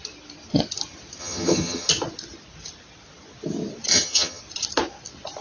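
Scattered faint clicks and knocks of hands working a sewing machine's handwheel and motor belt while the belt is refitted reversed, with soft handling rustles between them. The sharpest click comes a little past halfway.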